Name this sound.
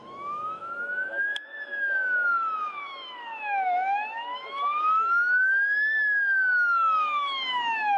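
ambulance siren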